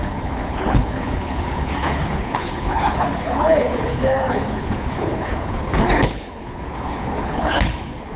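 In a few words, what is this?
pad strikes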